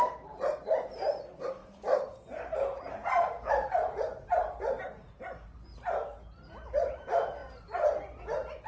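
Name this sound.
dog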